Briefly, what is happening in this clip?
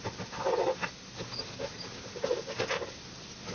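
Wooden spatula chopping down through an okonomiyaki onto an electric hot plate's nonstick surface: irregular clicks and taps.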